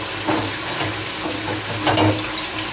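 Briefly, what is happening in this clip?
A metal spatula stirs and scrapes marinated chicken and onions in a metal kadai, clinking against the pan again and again.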